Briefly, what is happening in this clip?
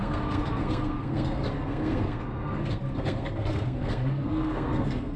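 Jeep Cherokee prerunner's engine, heard from inside the cab at speed on a dirt road, climbing in pitch and dropping back several times as the driver accelerates and lets off. Frequent sharp knocks and rattles from the truck jolting over the rough ground.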